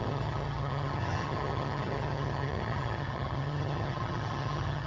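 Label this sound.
construction machinery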